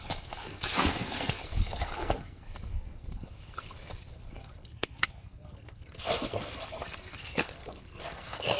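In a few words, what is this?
water splashing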